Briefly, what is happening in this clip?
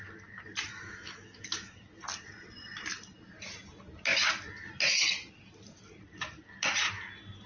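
Close-miked eating sounds: wet slurping and chewing of mouthfuls of masala instant noodles, with sharp clicks of a metal fork against the plate scattered throughout.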